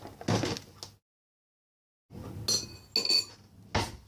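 Knocks and handling close to the microphone, a second of dead silence, then a bowl clinking as it is set down and knocked about, with short ringing clinks, and one more knock at the end.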